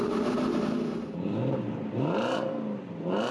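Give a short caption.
2014 Shelby GT500's supercharged 5.8-litre V8 revving through a Borla exhaust.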